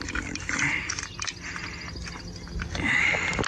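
Scattered small clicks and scraping of a terminator being unscrewed from a cable TV tap port with a hand tool.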